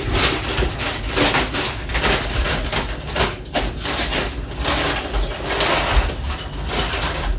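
Glass electric kettle heating water toward the boil: an irregular hiss with crackling surges about every half second.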